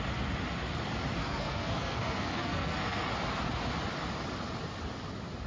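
Ocean surf breaking against rocks and washing up over a pebble beach, a steady rushing noise that eases slightly near the end, with wind rumbling on the microphone.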